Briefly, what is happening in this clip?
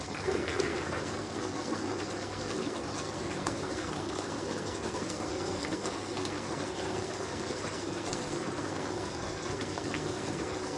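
Tomato sauce simmering in a frying pan, bubbling steadily.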